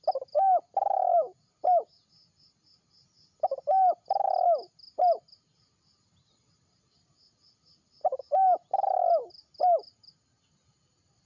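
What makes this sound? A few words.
dove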